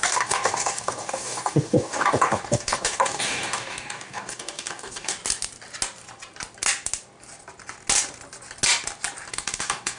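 Clicking, scraping and snapping of PLA plastic as support material is pried and broken off a large 3D-printed model, with three sharp, loud cracks in the second half.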